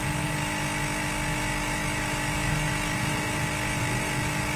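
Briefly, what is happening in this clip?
Hot air rework gun blowing steadily from beneath a phone's circuit board, heating the solder to lift off a broken charging jack.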